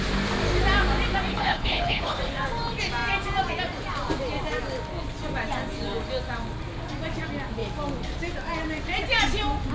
in the alley, Traditional market, Traffic sound